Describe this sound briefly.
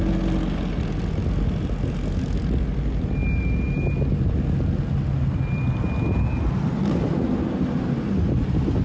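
Vintage race car engines, a Ferrari 250 GTO's V12 among them, revving and accelerating in street traffic.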